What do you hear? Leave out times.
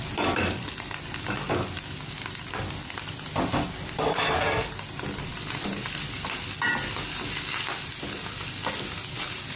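Ground meat and sliced hotdogs sizzling in an oiled frying pan as a wooden spatula stirs them, with steady frying hiss and irregular taps and scrapes of the spatula against the pan.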